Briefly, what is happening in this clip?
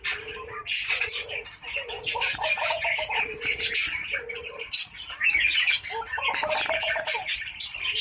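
Laughing dove cooing.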